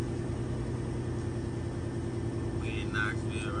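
Semi truck's diesel engine running steadily at a slow crawl, a low even drone heard from inside the cab.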